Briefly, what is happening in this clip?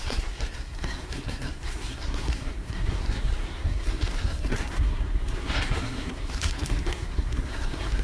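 Mountain bike riding fast down dirt singletrack: the tyres run over dirt and roots while the bike rattles and knocks with many sharp clacks. Heavy wind rumble on the microphone runs underneath.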